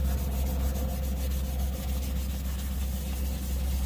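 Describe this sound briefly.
Abrasive paper rubbing and scraping in irregular strokes against the brass bell of an old steam whistle, over a steady low mechanical hum.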